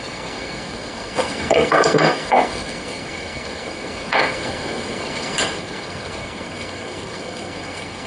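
Short clinks and knocks of a small try square and wood being handled and set down on a wooden workbench. A quick cluster of four or five comes about one and a half seconds in, then one sharp knock, the loudest, and a lighter one a second later.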